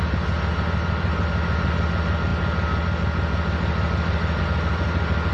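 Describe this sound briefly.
Norfolk Southern diesel-electric freight locomotives pulling a train slowly at close range: a steady, deep engine drone with a thin steady whine above it.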